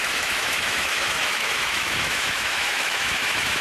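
Crowd applause: a steady, dense wash of clapping.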